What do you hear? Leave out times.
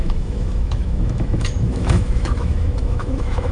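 Irregular light clicks and taps of hands working a metal hose clamp and rubber intake boot down onto a scooter's throttle body.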